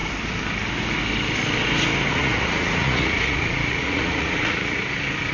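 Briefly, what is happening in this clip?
Backpack sprayer spraying disinfectant: a steady hiss over a low mechanical hum.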